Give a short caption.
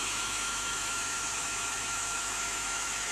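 Hand-held hair dryer running steadily as it blows on a wet shih tzu's coat.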